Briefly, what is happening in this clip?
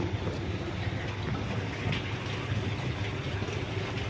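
Heavy rain falling steadily, with scattered drop ticks.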